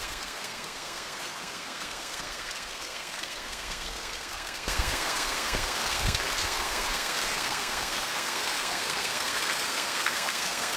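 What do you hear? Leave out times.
Steady rain falling outdoors.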